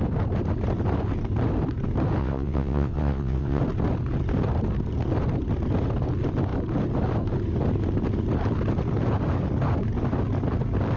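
Wind buffeting the microphone of a Harley-Davidson motorcycle riding at steady road speed, over the steady low rumble of its engine.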